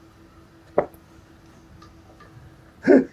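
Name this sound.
human voice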